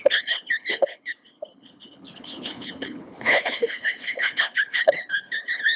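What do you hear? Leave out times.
Several people laughing hard together in high-pitched, wheezing bursts.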